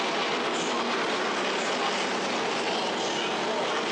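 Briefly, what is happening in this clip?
Several NASCAR race engines running at once, a steady overlapping drone of V8s on track.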